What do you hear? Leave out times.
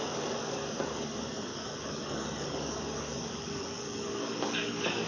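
Electric dog-grooming clipper running steadily while shaving the fur on the inside of a cocker spaniel's hind leg.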